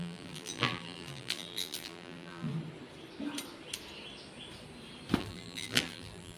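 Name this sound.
handling noise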